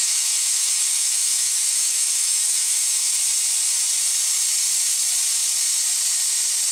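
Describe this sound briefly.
Steam blasting out from beneath the stationary RSH 0-6-0 saddle tank locomotive NCB No.49 as a loud, steady hiss.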